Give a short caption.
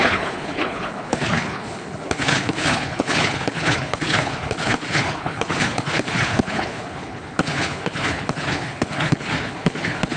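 Daytime aerial fireworks by Senatore Fireworks going off.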